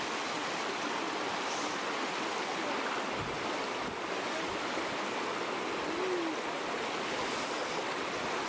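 Mountain river running: a loud, steady rush of water.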